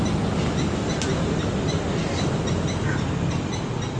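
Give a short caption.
Outdoor ambience by a pond: a fast, evenly repeating high-pitched chirping, over a low steady rumble.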